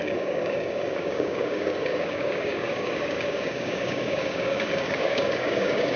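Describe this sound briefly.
Hornby Terrier OO gauge model locomotive's small electric motor whirring as it hauls a train of wagons, the wheels rolling over the track with occasional light clicks.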